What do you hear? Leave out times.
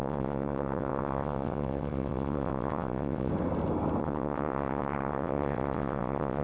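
UH-60 Black Hawk helicopter running, a steady rotor chop over turbine noise.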